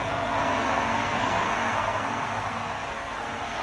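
Airbus A380-861 on short final with its four Engine Alliance GP7200 turbofans at approach power, making a steady rushing jet noise. A low steady hum under it fades out about three seconds in.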